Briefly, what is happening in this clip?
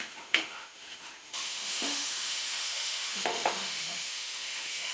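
A metal spatula knocks and scrapes against a wok as fried fritters are lifted out.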